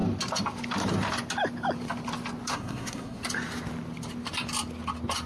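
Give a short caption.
A dog's claws and paws clicking and knocking on the rungs of a metal ladder as she climbs it, a scattering of sharp metallic taps. A steady low hum runs underneath.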